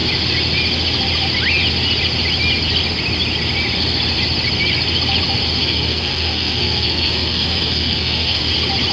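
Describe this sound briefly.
Steady high-pitched trilling of an insect chorus, with short falling bird chirps scattered through it, about a dozen in all and a few in quick pairs.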